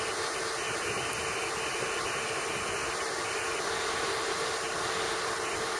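Steady rumble of a CSX diesel freight train with its locomotive hauling an auto-rack train past at a distance.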